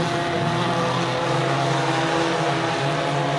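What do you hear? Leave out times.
Engines of several dirt-track race cars running around the oval: a steady drone of engine tones that rise and fall slightly in pitch.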